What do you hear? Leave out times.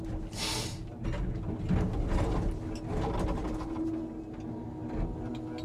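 Timber truck's hydraulic loader crane working, with a steady whine and low rumble throughout and a few knocks as logs are handled.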